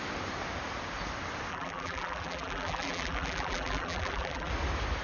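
Steady wash of small waves on a pebbly shore, with wind buffeting the microphone in a low rumble that swells a little near the end.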